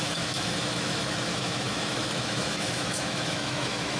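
A steady low hum with a hiss over it, as of a fan or small motor running, with a couple of faint ticks.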